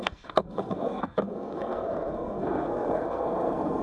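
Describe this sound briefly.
Skateboard with Bones urethane wheels rolling steadily over asphalt.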